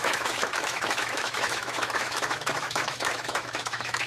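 Audience applauding: a dense run of many overlapping hand claps, over a faint steady low hum.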